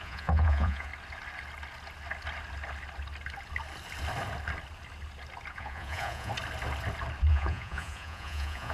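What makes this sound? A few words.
canoe hull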